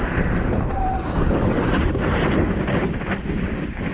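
Wind buffeting an action camera's microphone at speed down a ski slope, a steady heavy rushing, with the scrape of edges carving over packed snow coming through in short streaks.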